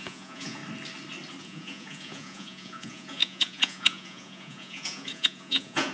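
Close rustling of a blanket and handling noise against the microphone, with a quick run of four sharp clicks about three seconds in and a few more near the end.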